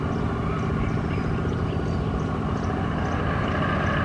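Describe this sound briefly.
Kubota ZT120 walking tractor's single-cylinder diesel running steadily under heavy load as its wheels churn through deep mud and water, with splashing.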